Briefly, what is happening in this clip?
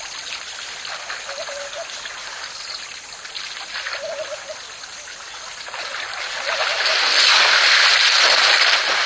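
Water sloshing and splashing as elephants wade through a shallow waterhole.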